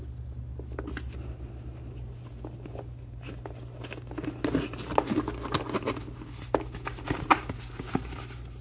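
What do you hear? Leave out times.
Hands handling a Louis Vuitton Montsouris backpack: faint rustling of the canvas, leather strap and drawstring, with scattered small clicks as the metal buckle is fastened.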